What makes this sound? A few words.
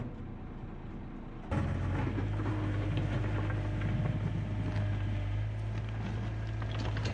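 excavator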